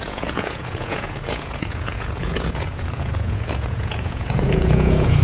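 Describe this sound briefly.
Steady rain, with many drops tapping on an umbrella overhead.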